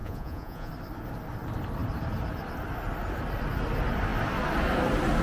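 A car approaching along the road, its tyre and engine noise growing steadily louder over the last few seconds.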